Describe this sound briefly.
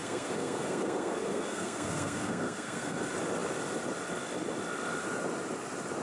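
Jet engines of a four-engine Boeing 747-400 freighter running at taxi power.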